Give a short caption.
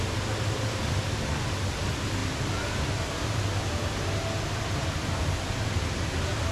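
The Rain Vortex, Jewel Changi Airport's indoor waterfall, pouring from an opening in the glass dome into its basin: a steady, dense rush of falling water, heavy in the low end.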